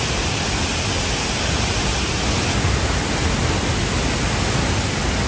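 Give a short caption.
Steady rushing of a tall waterfall plunging into a pool, an even hiss with no separate events.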